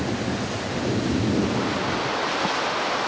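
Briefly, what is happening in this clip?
Rushing floodwater.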